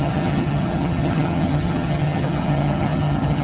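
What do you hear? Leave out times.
Steady running noise of a train, a constant rumble with a low engine hum and no sudden changes.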